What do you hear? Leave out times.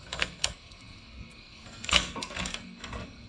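Loose steel saw-chain links clinking and rattling as the chain is handled and laid across a wooden workbench, in a few separate clatters.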